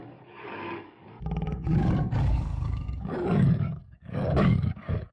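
Tiger roaring: several rough, rasping roars in a row that cut off abruptly just before the end.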